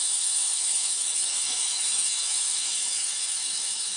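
Steady, loud hiss of air from a TBK-408A automatic OCA laminating machine, easing off slightly near the end.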